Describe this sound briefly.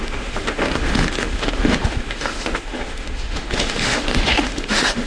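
Orbea Rallon full-suspension mountain bike rolling over loose rock and scree.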